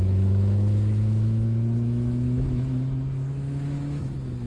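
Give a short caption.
Maruti Esteem's engine under way, loud like a race car.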